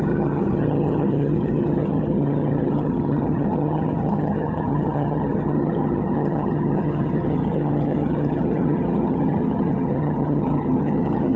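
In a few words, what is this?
vehicle engine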